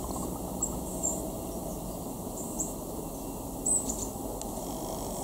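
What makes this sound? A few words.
blue tit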